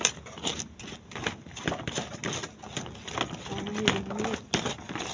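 Stone pestle (ulekan) mashing and stirring rujak chilli sauce in a stone mortar (cobek): irregular scraping clicks and taps, several a second. About four seconds in there is a brief low pitched sound under the tapping.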